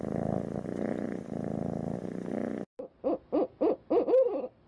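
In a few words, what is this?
tiger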